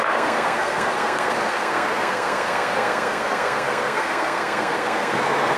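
Steady rushing of flowing water, an even noise that does not change, with one short louder burst just after the start.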